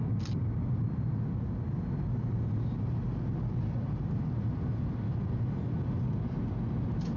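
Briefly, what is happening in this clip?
Steady cabin rumble of a Boeing 737-800 with CFM56-7B turbofans, heard from a window seat over the wing during the approach with flaps extended: engine and airflow noise. A few brief clicks sound through it.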